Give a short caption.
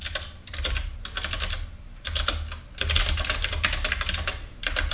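Computer keyboard typing: quick runs of keystrokes broken by short pauses.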